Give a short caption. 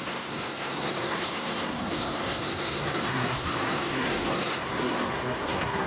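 Wet three-sided grill brush scrubbing the hot grill plate of a Weber Q gas barbecue, the water hissing and sizzling into steam as it is worked back and forth.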